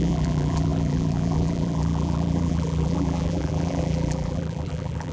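A motor vehicle's engine running with a steady low hum, fading off near the end, with a few faint clicks over it.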